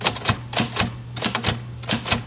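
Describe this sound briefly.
1953 Royal Quiet De Luxe portable manual typewriter being typed one-handed: type bars striking the platen in uneven runs of sharp clacks, word by word.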